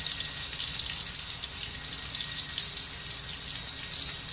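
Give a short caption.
Fish pieces sizzling and crackling in hot oil in a steel frying pan over a gas burner, with a steady low rumble from the gas stove's lit burners.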